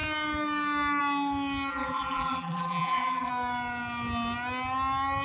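Federal Signal Eclipse 8 outdoor warning siren sounding under test. Its tone slides slowly downward, then turns and starts rising again about four and a half seconds in.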